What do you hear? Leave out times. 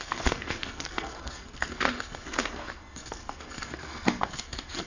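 Brown kraft packing paper and loose plastic wrapping crinkling and crackling as a boxed item is handled and pulled from its shipping carton, a dense unbroken run of sharp crackles.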